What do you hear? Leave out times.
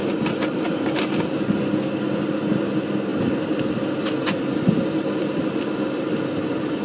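Steady background hum.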